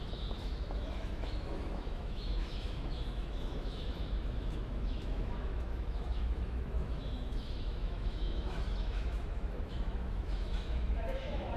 Qalandya checkpoint, project trans4m orchestra
מחוז ירושלים, מדינת ישראל